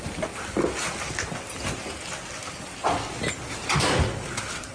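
Irregular thumps and scuffs of Jersey heifers' hooves and a person's boots moving across a wet, manure-covered concrete barn floor, the loudest knock about four seconds in.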